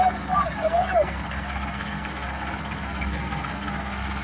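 Steady low diesel-engine hum from heavy machinery working a stone-loading site. In the first second and a half a few short wavering pitched calls rise over it.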